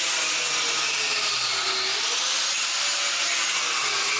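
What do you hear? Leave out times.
Corded angle grinder cutting down the side of a small electric motor clamped in a vise. Its whine dips in pitch each time the disc bites under load and recovers between passes. The disc is cutting through the motor's steel band to free the copper winding.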